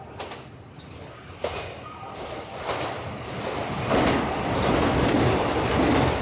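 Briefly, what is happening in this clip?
Kintetsu electric train running through the station without stopping.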